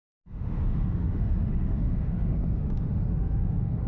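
Steady road and engine noise inside a moving car's cabin. It drops out completely for a moment near the start, at a cut in the recording.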